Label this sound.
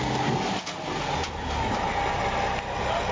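dump truck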